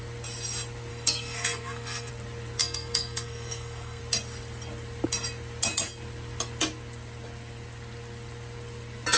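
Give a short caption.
Metal spatula stirring and scraping chicken pieces through oily masala in a steel kadai, with frying and clinks against the pan, over a steady hum.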